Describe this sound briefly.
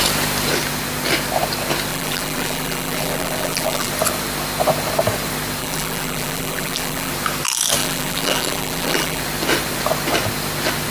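Close-up eating of crunchy chips.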